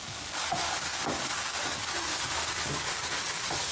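Diced chicken, peppers and onions sizzling in a frying pan while a spatula stirs them, with a few sharp knocks of the spatula against the pan. The sizzle gets louder about half a second in, and the loudest knock comes just over a second in.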